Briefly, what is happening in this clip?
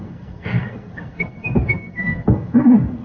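A person whistling a short phrase of about five quick notes, stepping up and back down in pitch. Around it come a few sharp knocks.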